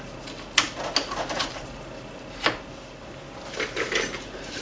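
Light plastic clicks and taps from a spill-free coolant funnel being handled and fitted onto a radiator filler neck: three close together about a second in, one a little before the middle, and a short cluster near the end.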